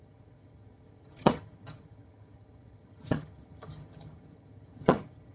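A woodpecker pecking at a window, sharp knocks in a loose pattern: three loud knocks spaced nearly two seconds apart, each followed by a softer one, with a few light taps between.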